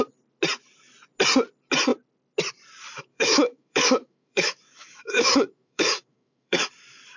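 A man's coughing fit: about a dozen hard coughs in quick succession, roughly two a second, with wheezy breaths in between. It follows a hit of cannabis vapour from a vape cartridge.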